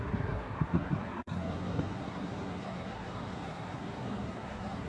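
Outdoor city ambience: steady traffic rumble, with wind gusting on the microphone in the first second or so. It drops out briefly about one and a half seconds in, then runs on more evenly with a faint low hum.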